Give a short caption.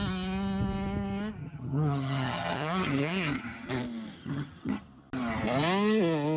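2003 Suzuki RM125 single-cylinder two-stroke dirt bike engine revving hard while being ridden. The pitch repeatedly climbs and drops with the throttle and gear changes, and the sound breaks off abruptly several times between short takes.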